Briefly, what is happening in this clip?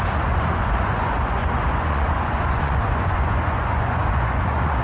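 Steady outdoor background noise: a low, even rumble with a continuous thin, high-pitched buzz above it.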